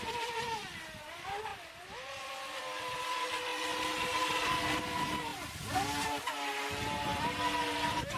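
Feilun FT011 RC speedboat's brushless motor and propeller running at speed with a high steady whine. The pitch dips and climbs back up twice, about a second in and again about five and a half seconds in.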